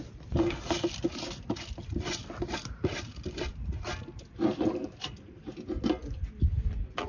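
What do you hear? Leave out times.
Wet washed rice scraped by hand out of an aluminium basin into a pot of milk, with splashing and dripping.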